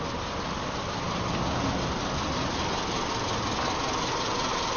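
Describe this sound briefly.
Subaru Legacy Touring Wagon 2.0i B-Sport's EJ20 flat-four engine idling steadily.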